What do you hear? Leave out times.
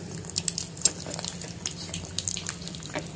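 Puppies eating soft mashed food off a plate.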